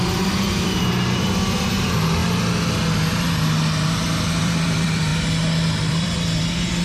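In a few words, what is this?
engine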